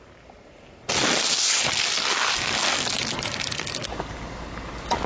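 A car tyre rolling over a tied plastic bag of marshmallows: after a quiet start, the bag suddenly crinkles and crackles loudly as it is crushed, fading away over a couple of seconds. Near the end, a few sharp cracks and a short squeak as a tyre presses onto yellow foam pads.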